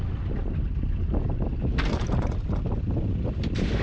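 Wind buffeting the microphone on a small open boat at sea, a steady low rumble, with a couple of sharp knocks about halfway through and near the end.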